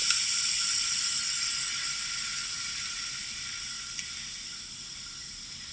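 TIG welding arc on 1-inch carbon steel pipe at a socket weld, laying the root pass: a steady hiss that slowly fades and cuts off abruptly near the end.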